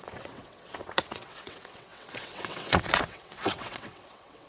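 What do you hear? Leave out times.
Insects chirping outdoors in one steady high tone, with scattered knocks and rustles from someone moving about close by.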